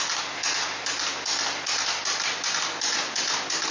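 Computer keyboard keys tapped in a quick, even run of about five clicks a second: single digits and the Enter key typed over and over to answer a program's input prompts.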